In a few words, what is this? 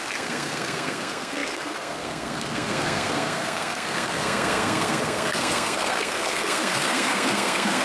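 waves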